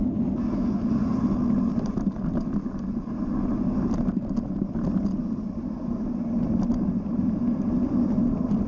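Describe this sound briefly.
Mountain bike descending a dirt trail at speed, heard from a camera mounted on the rider or bike: a steady loud rush of wind on the microphone and tyre rumble, with constant small clicks and rattles from the bike.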